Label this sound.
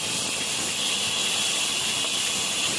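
band saw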